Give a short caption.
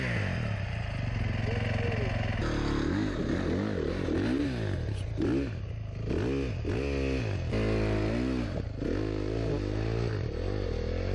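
Enduro dirt bike engines revving up and down again and again, the pitch rising and falling with each blip of the throttle, as the bikes work a steep rocky trail section.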